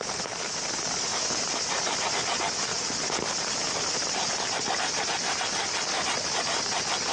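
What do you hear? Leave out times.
Daikon radish being grated on a plastic hand grater.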